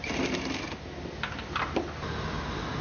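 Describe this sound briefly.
Cordless impact driver on a long socket extension hammering at the strut-mount nuts.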